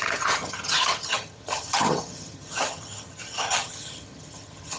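Several faint, short rustles and soft taps of paper as a picture book's pages are handled and turned.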